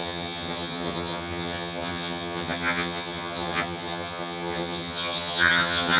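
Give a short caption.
Small birds singing and chirping.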